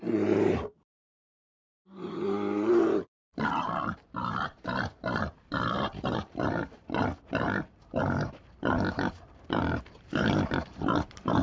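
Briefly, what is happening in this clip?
Animal calls.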